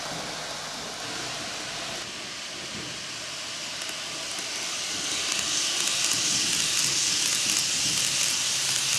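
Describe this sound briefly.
Ten-car N-gauge model train rolling on curved TOMIX cant track: a steady rushing hiss of metal wheels on the rails and motor whir.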